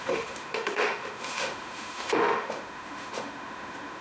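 Hard clicks and knocks from the parts of a soldering station's iron stand being handled and fitted together, with one louder knock about two seconds in, then quiet.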